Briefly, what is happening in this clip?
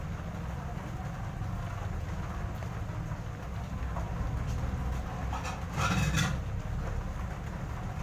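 A steady low rumble with a few light clicks.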